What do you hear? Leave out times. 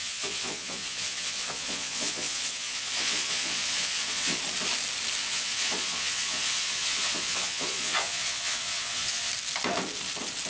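Spaghetti and sliced Japanese long onion sizzling in a hot frying pan while being stirred and tossed with long wooden cooking chopsticks, which tap and scrape against the pan now and then.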